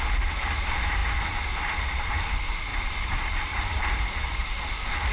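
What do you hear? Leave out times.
Wind buffeting the microphone of a GoPro helmet camera on a moving road bike.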